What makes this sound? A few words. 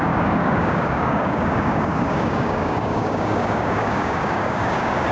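jet engine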